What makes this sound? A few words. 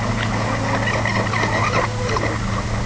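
RC boat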